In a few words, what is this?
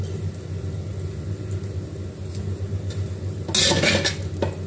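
wok spatula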